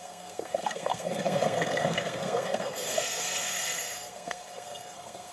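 Scuba regulator breathing underwater: a crackling rush of exhaled bubbles, then the smooth hiss of an inhalation, with another inhalation starting near the end, over a faint steady hum.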